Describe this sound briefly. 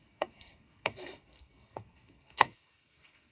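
Knife chopping food on a cutting board.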